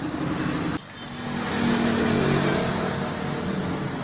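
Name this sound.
vehicle engine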